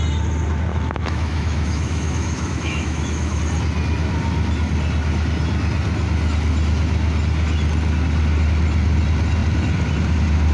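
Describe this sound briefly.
Diesel locomotive hauling a freight train toward a level crossing.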